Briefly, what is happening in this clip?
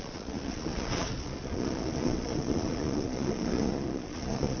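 Wind rushing over the microphone of a body-mounted camera as a snowboard slides and carves down groomed snow, a steady noisy rush with a few brief louder swells.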